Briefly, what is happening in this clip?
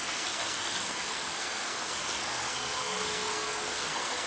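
Kitchen tap running steadily onto noodles in a stainless steel colander in the sink, as hands rinse them under warm water.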